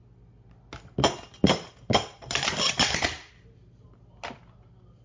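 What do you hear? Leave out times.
Metal sport-stacking cups (Speed Stacks Super Stacks) clanking against each other and on the mat as they are stacked up and brought down.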